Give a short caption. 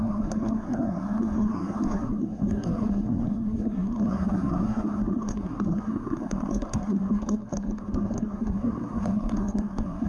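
Mountain bike riding fast down a forest dirt trail, heard through a camera mounted on the handlebars: a steady rumble of tyres and wind, with the bike rattling and knocking over the rough ground.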